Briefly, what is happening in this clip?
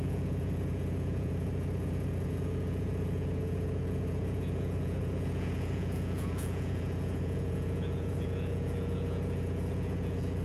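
Engine of an old diesel railcar running steadily under way, heard from inside the passenger saloon as a deep, constant drone.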